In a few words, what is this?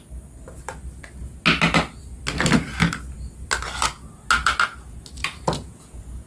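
toy pizza cutter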